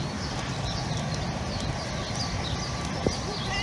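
Outdoor ambience: a steady low rumble of wind on the microphone, with small birds chirping repeatedly, about three or four chirps a second, and a short higher call near the end.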